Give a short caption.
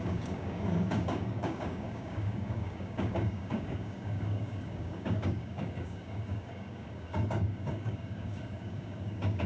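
Cab-less interior running sound of a Hankyu 1000 series EMU, with PMSM traction motors, under way. There is a steady rumble of wheels on rail, with irregular clicks and clatter as the bogies cross rail joints.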